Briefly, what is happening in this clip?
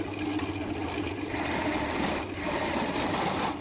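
Electric wood lathe running with a steady motor hum while a hand-held turning tool cuts into the spinning wood, making rough scraping noise that swells and eases as the tool is worked.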